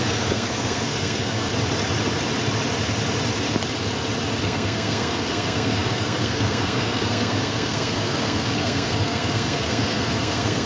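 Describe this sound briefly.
GM 5.3-litre V8 idling steadily, heard up close through its open oil filler neck, with the valvetrain working inside. The rockers are well oiled.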